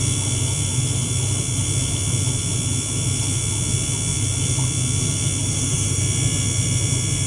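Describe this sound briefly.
Small liquid-circulation pump running steadily, its water churning and bubbling in a plastic bucket, with a low hum and several steady high-pitched tones.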